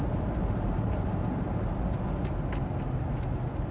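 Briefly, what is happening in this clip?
Steady low rumble of driving noise inside the cabin of a 2016 Cadillac Escalade ESV cruising at about 35 mph.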